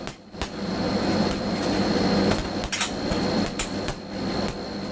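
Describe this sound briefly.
Rapid gloved punches landing on an Everlast heavy bag.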